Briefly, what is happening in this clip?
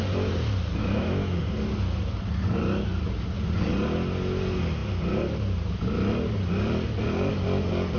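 ATV engine running under load through mud and water, its pitch rising and falling continuously as the throttle is worked.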